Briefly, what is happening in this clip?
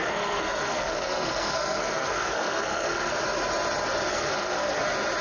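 Wavytalk ionic hair dryer, fitted with a concentrator nozzle, blowing steadily as a rush of air with a faint steady whine.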